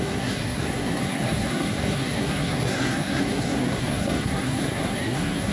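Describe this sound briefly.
Steady rushing drone with a constant thin whine from a parked Boeing 737-900ER airliner, with one short click late on.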